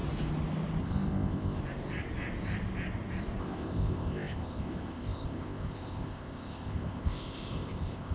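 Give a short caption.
Outdoor ambience.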